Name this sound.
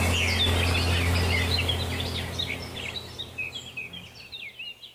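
bird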